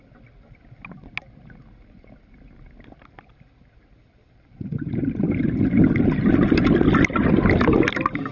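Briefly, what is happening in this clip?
Scuba diver breathing underwater.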